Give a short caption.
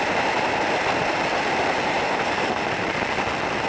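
Steady rush of freefall wind buffeting a skydiver's helmet-mounted camera, a constant roar of air noise with no break.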